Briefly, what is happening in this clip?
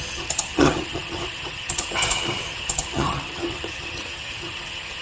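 A few scattered soft clicks from a computer mouse and keyboard at irregular intervals, over quiet room tone.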